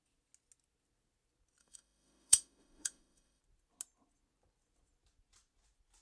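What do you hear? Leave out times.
Small clicks and taps from a Spyderco Para Military 2 folding knife being reassembled by hand.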